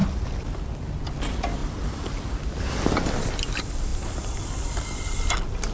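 Scattered small clicks and crunching handling sounds over a steady low rumble.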